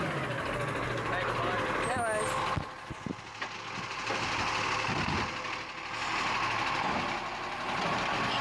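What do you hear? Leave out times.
Side-loading garbage truck working at the kerb, its engine and hydraulics running steadily, with several sharp knocks as the arm grabs and handles the wheelie bins.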